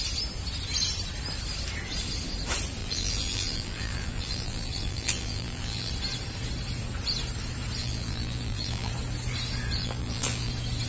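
Steady high-pitched insect chorus with a few faint bird chirps, and one sharp click about five seconds in.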